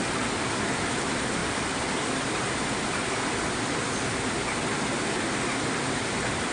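Steady, even rush of running water, unchanging throughout.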